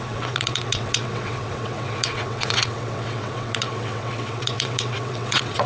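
Hand work on the mask: irregular clusters of short, sharp clicks and snips, roughly a dozen spread over several seconds, over a steady low hum.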